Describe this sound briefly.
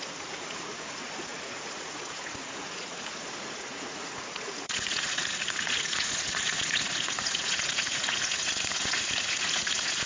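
Whole fish frying in hot oil in a pan.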